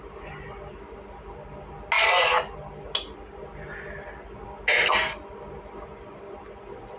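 A man clearing his throat or coughing twice: two short, rough bursts about three seconds apart, with a small click between them over a faint background hiss.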